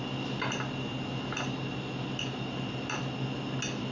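Hands mixing grated boiled potato on a ceramic plate, with about five light, sharp clicks spread through, over a steady background hum.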